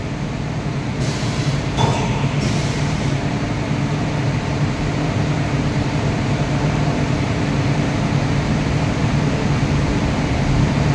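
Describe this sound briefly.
Steady mechanical hum of a CNC vertical machining centre running.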